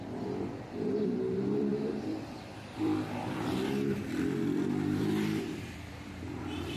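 A motor vehicle engine running nearby, revving so its pitch rises and falls, loudest between about a half and five and a half seconds in.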